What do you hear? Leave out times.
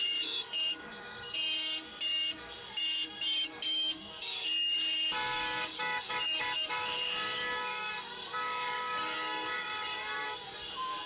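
Many car horns honking at once from a line of cars, several horns of different pitch held in long overlapping blasts.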